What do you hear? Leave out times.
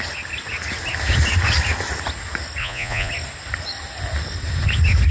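Outdoor ambience with small birds chirping in quick short notes throughout.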